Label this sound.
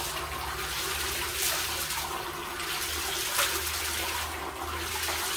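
running water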